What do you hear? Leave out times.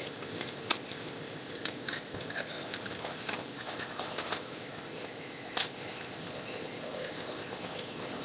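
Scattered small metal clicks and clinks as a hurricane lantern is handled and set into a steel wire lantern cage, over a steady low hum.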